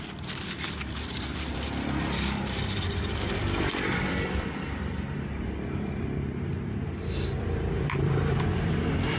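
A steady low mechanical hum, like an engine or machine running, with two sharp metallic clicks about four seconds apart.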